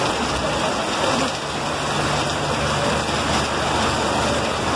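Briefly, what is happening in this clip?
Muddy floodwater rushing down a street in a fast torrent, with heavy rain falling: a steady, even rushing noise.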